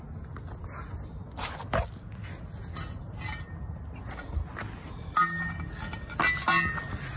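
Rusty steel exhaust pipe knocked twice, about a second and a half apart, each sharp metallic clank ringing briefly; a few light clicks and rustles come before.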